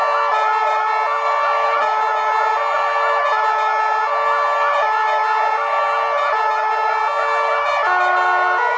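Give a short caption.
Several ambulance sirens sounding together.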